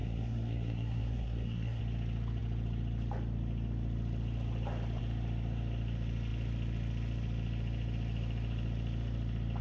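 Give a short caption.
Drain-jetting machine's engine and high-pressure pump running at a steady drone while the jetting hose works in a blocked sewer line.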